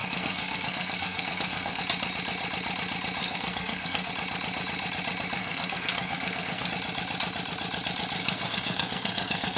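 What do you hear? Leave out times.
Ruston Hornsby-type 'Peter' stationary diesel engine running with a fast, even chugging beat.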